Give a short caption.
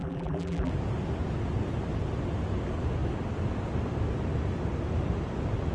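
Steady rushing noise with no distinct events, even in level throughout.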